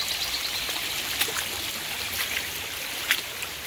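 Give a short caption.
Muddy floodwater rushing over the ground as a shallow, fast-running stream: a steady rush of running water, the sign of surface flooding pouring across a yard.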